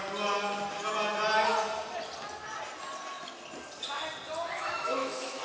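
Basketball bouncing on a hardwood court during play, with voices of players and spectators calling out in the gym.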